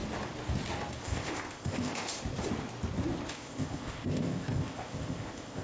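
Hoofbeats of a ridden horse moving over the sand footing of an indoor arena: a run of uneven thuds with sharper clicks over them, the loudest about four seconds in.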